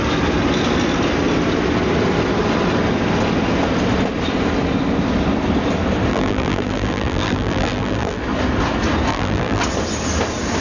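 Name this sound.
freight train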